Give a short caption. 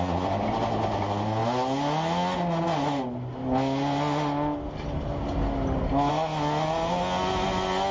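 Race car engine heard from inside the cabin, revving up and dropping again and again as it is driven hard through a course, with tyres squealing in several corners.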